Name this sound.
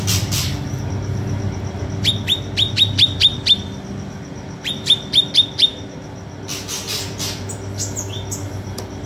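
songbird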